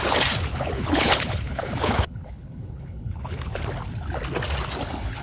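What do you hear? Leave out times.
Water splashing and sloshing around legs wading through shallow floodwater, with wind rumbling on the microphone.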